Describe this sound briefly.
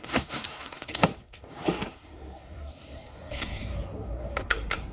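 Clear plastic bags rustling and crinkling as they are handled and packed into a plastic storage bin, among clicks and knocks of plastic containers being moved and set down.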